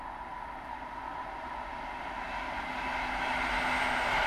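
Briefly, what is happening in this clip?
A long container freight train hauled by an electric locomotive approaching and passing.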